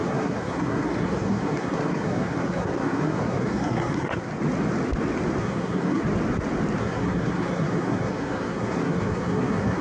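Heavy rain pouring down onto a flooded asphalt parking lot, a steady dense hiss. A few short sharp clicks come around the middle.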